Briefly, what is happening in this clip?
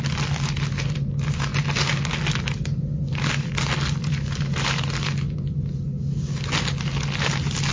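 Thin clear plastic bag crinkling and rustling as it is handled, in irregular bursts with a few brief lulls; a steady low hum runs underneath.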